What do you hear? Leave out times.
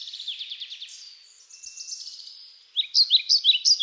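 A bird singing.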